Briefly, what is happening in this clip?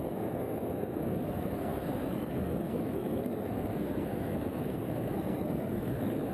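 Paramotor trike's engine and caged propeller running steadily in flight, mixed with heavy wind rush on the exposed microphone.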